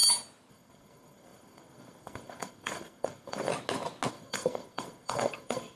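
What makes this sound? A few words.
spoon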